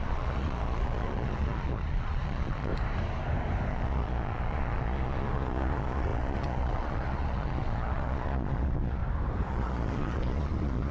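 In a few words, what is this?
wind noise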